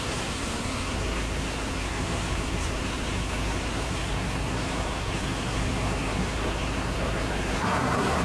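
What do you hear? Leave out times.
Steady outdoor background noise with a low hum, tagged as road traffic.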